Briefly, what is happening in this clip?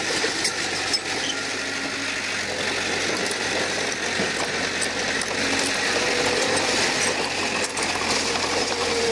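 Komatsu crawler bulldozer working, its diesel engine running steadily under a constant rattle of small metallic clicks.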